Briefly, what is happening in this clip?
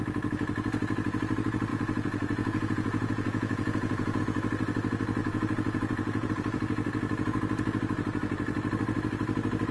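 CFMoto 400NK motorcycle's parallel-twin engine running steadily under way.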